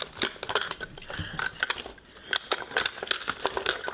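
Small diecast toy cars clicking and clattering against a hard plastic carry case as they are handled and pushed into its slots: a run of irregular sharp clicks.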